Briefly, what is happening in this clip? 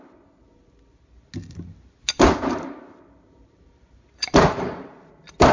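Adjustable monkey wrench striking a smartphone with a shattered screen against a hard floor.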